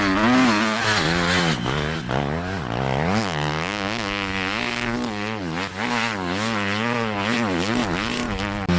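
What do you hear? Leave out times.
Triumph four-stroke motocross bike engine revving up and down over and over as the bike is ridden hard through sand corners.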